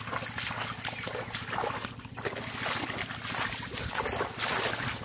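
Repeated irregular splashing in shallow, muddy water as a large catfish thrashes and boys grab at it by hand.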